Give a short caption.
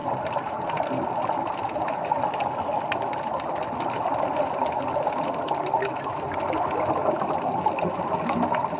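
Underwater sound of scuba divers' exhaled bubbles rising from their regulators, a steady bubbling hiss with many scattered sharp clicks.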